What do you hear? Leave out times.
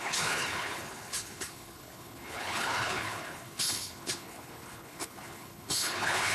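Model SST screen printer's servo-driven sliding table travelling back and forth.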